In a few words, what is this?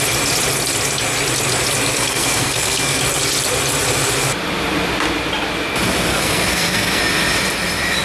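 tap water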